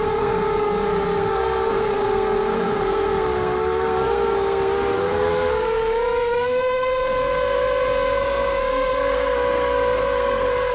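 Six brushless motors of a small FPV hexacopter (Tiger MN1806 2300kV) whining in flight, recorded on board: a steady high-pitched hum whose pitch rises about five and a half seconds in. Near the end the pitch drops and wobbles briefly as the craft flips over, then steadies again.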